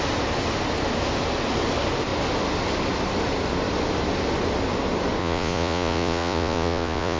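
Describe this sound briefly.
Container ship passing close: a steady low engine drone under the rush of its bow wave through the water, growing gradually louder as the ship comes level.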